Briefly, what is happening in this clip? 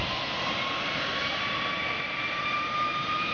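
Airbus A330-300's Rolls-Royce Trent 700 turbofans at take-off thrust during the take-off roll: a loud steady roar with a high whine that climbs steadily in pitch.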